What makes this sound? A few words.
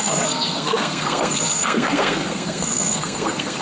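outdoor ambience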